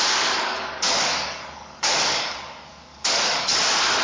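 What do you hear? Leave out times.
Gunshots at an indoor shooting range.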